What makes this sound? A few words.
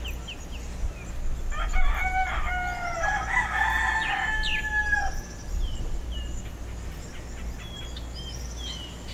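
rooster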